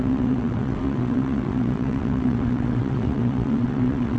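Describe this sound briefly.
Steady low mechanical hum at a constant pitch, unchanging throughout.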